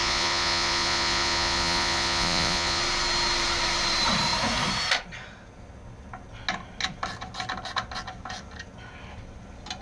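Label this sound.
cordless drill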